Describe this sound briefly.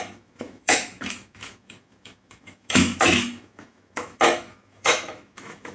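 A slug mold being handled and worked.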